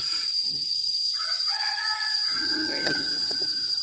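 A rooster crowing: one long call that begins about one and a half seconds in, holds its pitch and falls away near the end, with a sharp click as it ends.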